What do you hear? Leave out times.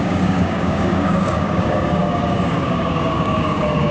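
Sydney Trains electric train slowing down, its motor whine falling steadily in pitch over a continuous rumble of wheels on the rails.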